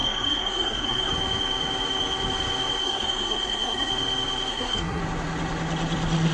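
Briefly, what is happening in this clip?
Metal lathe running steadily while machining a rod into a threaded bushing.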